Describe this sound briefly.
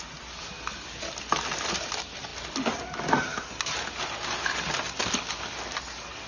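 Hands rummaging through a packed cardboard box: scattered light knocks, scrapes and plastic rustles as packed goods are shifted.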